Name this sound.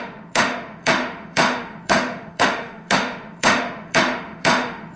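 hammer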